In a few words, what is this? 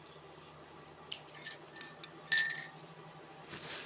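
coffee mug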